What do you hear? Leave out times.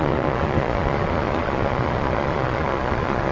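Diesel engines of parked semi trucks idling.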